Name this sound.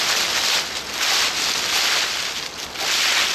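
leaf sweeping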